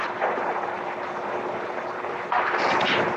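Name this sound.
soundtrack hiss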